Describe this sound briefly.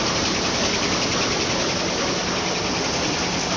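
Tissue paper production machinery running with a loud, continuous mechanical noise and a steady hum.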